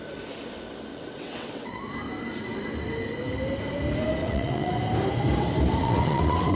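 London Underground Victoria line train (2009 Stock) accelerating along the platform: the rumble of wheels and running gear grows louder, steady high electrical tones appear, and the traction motor whine rises steadily in pitch.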